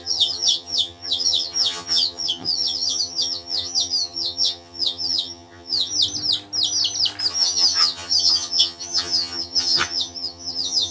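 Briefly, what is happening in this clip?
Domestic chicks peeping.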